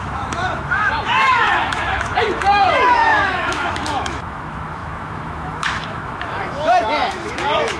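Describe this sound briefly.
Voices shouting and calling out across a baseball field.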